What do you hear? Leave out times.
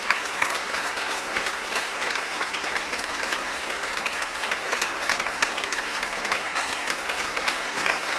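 Large concert audience applauding, a dense, steady clapping.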